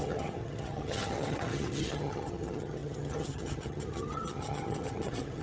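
Whiteboard marker drawing short dashed lines on a whiteboard: faint, brief scratchy strokes over a steady low hum.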